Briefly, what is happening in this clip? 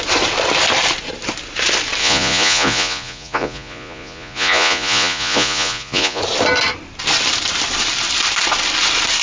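A parcel being unwrapped by hand: a knife cutting through plastic wrap and packing tape, cardboard box flaps being pulled open, and bubble wrap crinkling, in irregular bursts of crinkling and tearing.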